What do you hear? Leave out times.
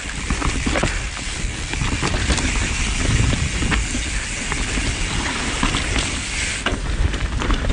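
Mountain bike riding down a dirt trail: a steady rush of wind rumble on the microphone, with tyres on the dirt and the bike rattling, full of frequent short knocks and clicks.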